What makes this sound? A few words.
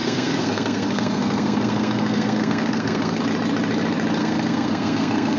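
motorcycle engine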